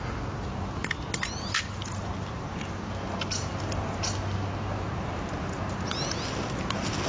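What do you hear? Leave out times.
Knife point tapping and chipping at the ice shell of a frozen water balloon.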